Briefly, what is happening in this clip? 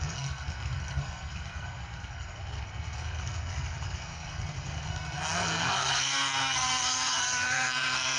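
Two 1998 Ski-Doo Summit 670 snowmobiles' twin-cylinder two-stroke engines, one with twin aftermarket pipes and one with the stock single pipe, idling.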